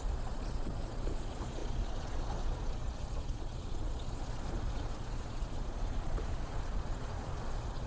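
Water lapping and trickling against a small boat's hull over a low steady rumble.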